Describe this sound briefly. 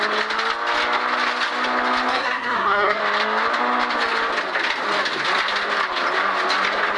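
VW Golf 16S rally car's four-cylinder engine, heard from inside the cabin, revving hard through the gears: its note climbs and drops back at each shift several times. Under it is a steady hiss and crackle of gravel from the loose stage surface.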